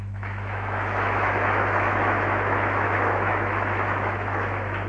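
Studio audience applauding, swelling about half a second in and dying away near the end, over a steady low mains hum.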